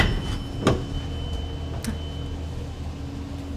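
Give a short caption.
Elevator car.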